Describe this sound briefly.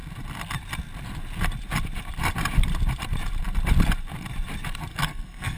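Mountain bike riding down a rough, dry dirt trail: wind buffeting the microphone with a low rumble, and the bike rattling and knocking over rocks and bumps.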